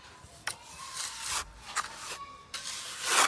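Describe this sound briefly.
Steel plastering trowel scraping cement mortar off a board and spreading and smoothing it on a wall, in a series of uneven rasping strokes.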